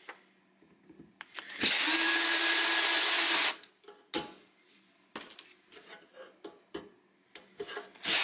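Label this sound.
power screwdriver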